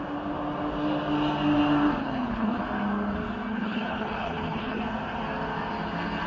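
Race car engines going past on the track; one passing car's engine note drops in pitch about two seconds in, and more cars approach, growing louder near the end.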